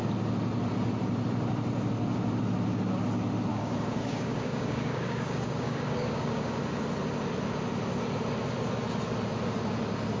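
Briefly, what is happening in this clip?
Mercedes-Benz Citaro C2 city bus's rear-mounted six-cylinder engine idling steadily while the bus stands still.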